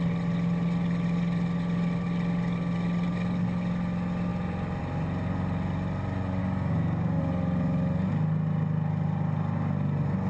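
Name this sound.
boat engine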